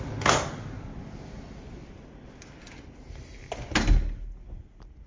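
A balcony door knocks once about half a second in, then shuts with a heavier, booming thud about four seconds in; once it is shut, the steady outdoor hiss drops away.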